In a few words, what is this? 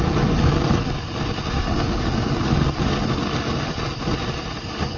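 propane torch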